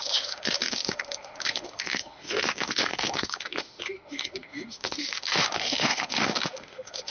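Foil wrapper of a trading-card pack crinkling and tearing in several bursts of rustling, loudest about half a second in, around two and a half seconds in and from about five to six and a half seconds in, as the pack is opened and handled.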